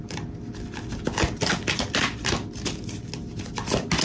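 Tarot cards being shuffled and handled: a run of quick, light card flicks and taps starting about one and a half seconds in, ending with a sharper snap.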